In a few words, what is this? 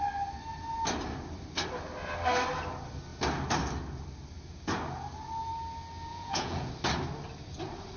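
snowplow hydraulics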